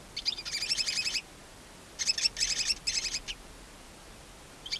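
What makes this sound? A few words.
barn owl chick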